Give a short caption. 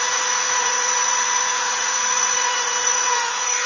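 Compact trim router with a round-nose bit spinning up to a steady high whine and cutting a groove.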